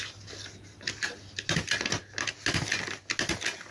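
Paper dress pattern being folded, pressed and handled on a wooden table: a run of light, crisp clicks and paper rustles, more of them in the second half.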